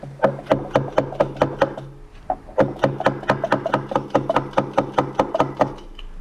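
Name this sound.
mallet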